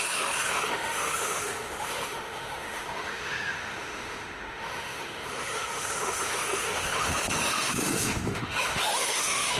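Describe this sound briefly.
FTX Vantage 1:10 buggy's 2950kv brushless electric motor whining, with its tyres spraying loose gravel as it drives around a pit. The sound rises and falls several times as it comes near and goes away.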